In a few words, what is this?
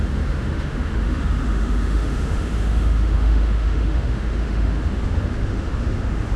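road traffic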